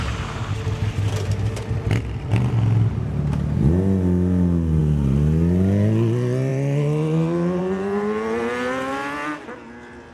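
A Ducati 1198S's L-twin engine rumbles low as the bike rides by, with a few sharp cracks. Then a Kawasaki Ninja ZX-6R's inline-four dips briefly in revs and accelerates hard, its pitch climbing steadily for about four seconds before it cuts off.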